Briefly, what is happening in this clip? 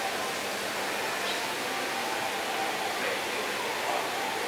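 Steady rush of water falling down an indoor water-wall fountain, with faint voices underneath.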